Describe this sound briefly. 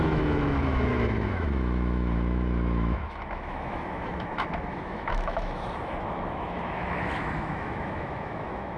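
Motorcycle engine held at high revs at speed.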